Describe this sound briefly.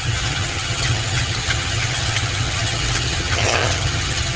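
Concrete boom pump truck's diesel engine running steadily as it drives the pump, a loud low drone.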